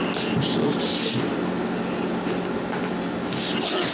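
A hand rubbing across a folded sheet of printer paper to crease the fold: two brief swishes, about a second in and again near the end, with a few faint ticks of paper.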